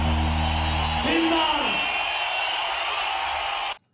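Live band holding a final sustained chord that stops about a second in, then a voice calling out with a falling pitch over a large festival crowd cheering, which cuts off suddenly at the end.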